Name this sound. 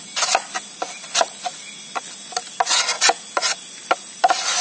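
knife on bamboo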